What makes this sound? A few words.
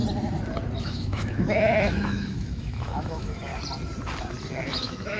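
sheep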